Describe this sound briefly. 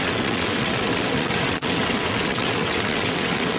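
Steady rushing noise with a low, even hum under it, unchanging throughout.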